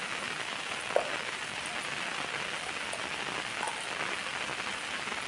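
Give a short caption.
White foam held in the mouth close to a clip-on microphone, fizzing and crackling: a steady hiss dotted with small sharp pops.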